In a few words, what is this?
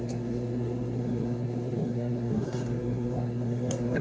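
cutlery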